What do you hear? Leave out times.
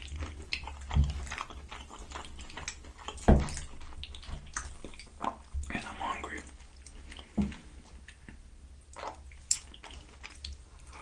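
Close-miked chewing of creamy penne pasta with shrimp and broccoli.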